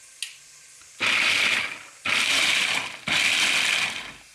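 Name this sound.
food chopper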